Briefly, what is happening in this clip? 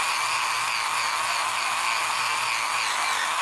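RC buggy's electric motor and drivetrain at full throttle while the car is held in place, its tires spinning against concrete in a burnout: a steady high whine over a rasping hiss.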